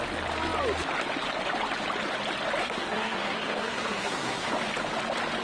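Water running and splashing over rocks in a pondless waterfall stream: a steady, even rush of flowing water.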